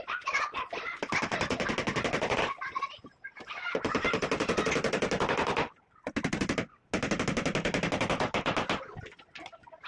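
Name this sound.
power tool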